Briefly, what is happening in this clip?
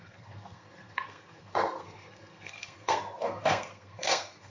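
Kitchen utensils clinking, a spoon knocking against the pan and spice containers while chilli powder is added to the curry.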